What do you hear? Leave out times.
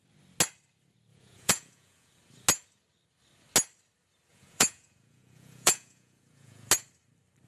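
Sledgehammer blows on a steel pipe driving a large bearing onto a shaft.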